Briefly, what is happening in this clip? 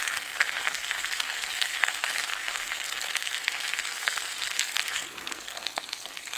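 Potatoes sizzling in hot fat in a frying pan over a wood fire. The sizzling is steady.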